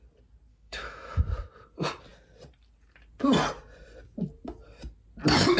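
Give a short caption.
A man coughing in a run of short fits.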